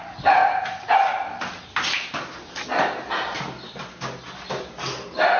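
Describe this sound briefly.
A dog whining.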